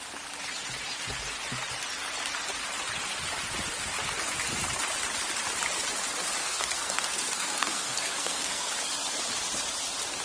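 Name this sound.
fountain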